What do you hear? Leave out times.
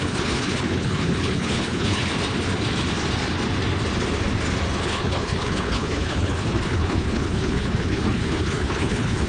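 Freight cars, including bulkhead flatcars loaded with pulpwood logs, rolling steadily past, the steel wheels running on the rails.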